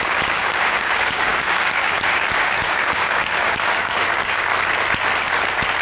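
A large audience applauding steadily, a dense sound of many hands clapping.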